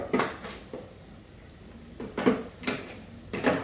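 A few soft, separate clicks and knocks of markers being picked up, handled and set down while drawing, with quiet between them.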